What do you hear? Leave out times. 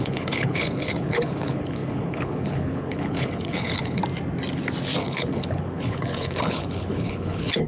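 Fillet knife cutting and scraping through a mojarra on a plastic fillet board: irregular scrapes and clicks.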